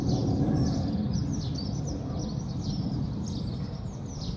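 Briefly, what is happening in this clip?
Small songbirds chirping, a run of quick descending chirps, over a low steady rumble.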